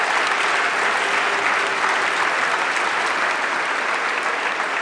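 An audience applauding: many people clapping together in a steady round of applause.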